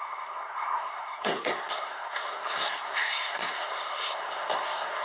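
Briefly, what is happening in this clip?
Knife and fish knocking and tapping on a plastic cooler lid while a red snapper is filleted.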